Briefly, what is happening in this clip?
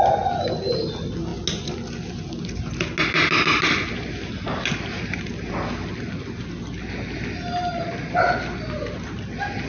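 Basset hound puppies eating wet mush from metal dishes.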